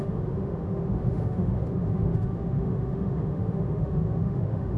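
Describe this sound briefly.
Steady road noise inside a moving car's cabin: a low rumble of tyres and engine with a constant hum running through it.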